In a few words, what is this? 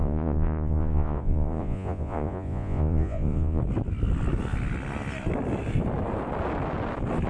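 dirt bike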